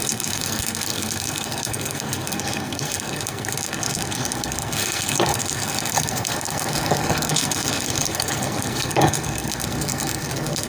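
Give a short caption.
Minced-meat gözleme frying in an oiled non-stick pan, sizzling and crackling steadily. A few sharp clicks break through.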